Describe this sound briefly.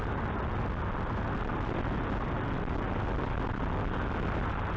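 Motorcycle riding along at a steady speed, its engine running under heavy wind buffeting on the microphone: a loud, steady rumble.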